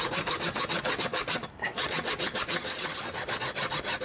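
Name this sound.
hacksaw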